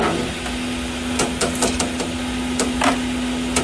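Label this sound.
clicks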